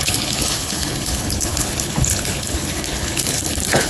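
Pine nuts toasting in a little olive oil in a small frying pan, sizzling steadily with scattered light crackles. A wooden spoon starts stirring them near the end.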